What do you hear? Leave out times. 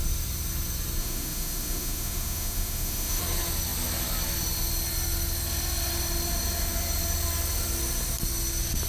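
Small electric RC helicopter in flight: a steady high-pitched motor whine over a low rotor hum.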